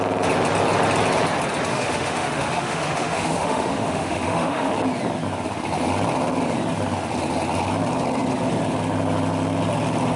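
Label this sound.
car engine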